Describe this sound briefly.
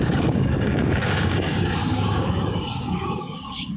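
Busy road traffic, with motorbikes and cars passing close by in a dense, steady noise.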